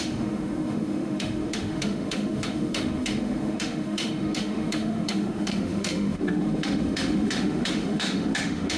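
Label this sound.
hammer on anvil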